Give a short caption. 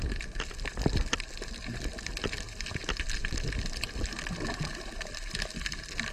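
Underwater ambience picked up by a submerged camera: water sloshing and gurgling against the housing, with many small clicks and a few louder low thumps.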